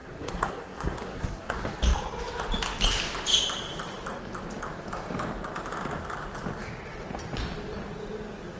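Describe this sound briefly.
Table tennis ball being played: sharp clicks of the ball off the bats and ringing pings as it bounces on the table. A few scattered hits come first.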